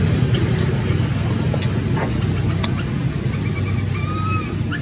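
Baby macaque calling: two short, high, slightly arching coos near the end, over a few faint scattered clicks and a low steady rumble.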